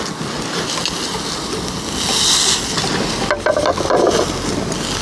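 Knife and tongs working cooked puff adder meat on a steel grill grate over a campfire, with sizzling and a few sharp crackles. About three seconds in, a quick run of metal clicks and scrapes as the utensils hit the grate.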